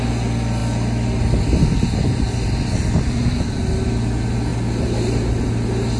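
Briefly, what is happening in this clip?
Caterpillar 302.4D mini excavator's Yanmar diesel engine running steadily while the machine slews and works its boom and bucket, with a few short knocks part way through.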